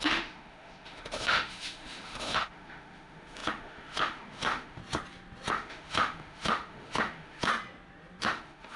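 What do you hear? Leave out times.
Wide-bladed kitchen knife chopping vegetables on a plastic cutting board.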